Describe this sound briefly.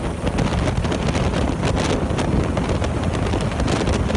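Helicopter running, heard from inside the cabin: a steady low drone of engine and rotor.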